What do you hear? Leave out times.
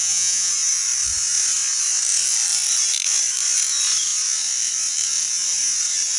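Black snake firework tablets burning with a steady high fizzing hiss, broken by a few sharp little crackles.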